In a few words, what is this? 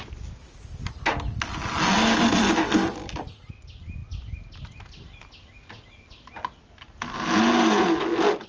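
cordless drill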